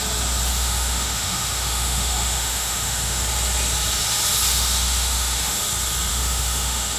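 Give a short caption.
Steam locomotive standing with steam hissing steadily, over a low, uneven pulsing.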